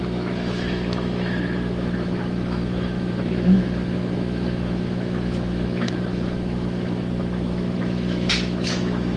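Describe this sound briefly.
Aquarium water pump in a turtle tank running with a steady low hum and the sound of moving water.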